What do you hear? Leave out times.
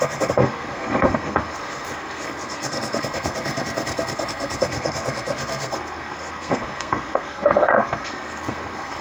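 A damp cloth rubbed hard against a glass jar, scrubbing off stubborn label adhesive with a coconut oil and baking soda paste. The rubbing is soft and steady, broken by a few short knocks.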